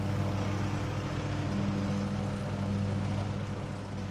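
Wheeled excavator's diesel engine running steadily, a little louder from about two seconds in.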